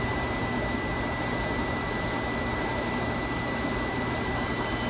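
Steady hiss with a thin, steady high-pitched tone running through it.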